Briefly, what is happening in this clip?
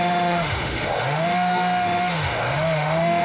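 Chainsaw cutting khaya (xà cừ) wood.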